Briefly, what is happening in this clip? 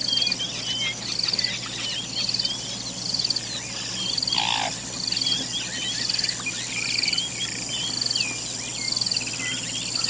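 Birds chirping and calling over a steady high insect buzz.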